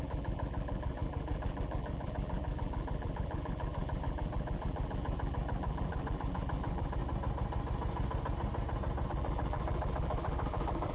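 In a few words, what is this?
walking tractor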